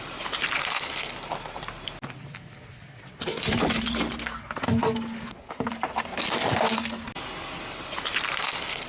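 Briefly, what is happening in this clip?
Car tyre rolling over small objects on asphalt and crushing them, including a foam tray of water beads and plastic toy track pieces. The sound comes as about six separate bursts of crackling and snapping.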